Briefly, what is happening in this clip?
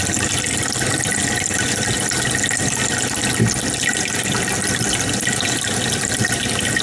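Aquarium aeration and filter: a steady stream of air bubbles rising and breaking at the surface, with water trickling and splashing continuously.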